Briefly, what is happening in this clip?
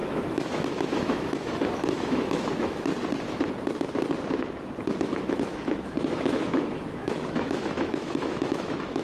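Aerial fireworks bursting overhead, with many rapid crackles and pops from crackling stars.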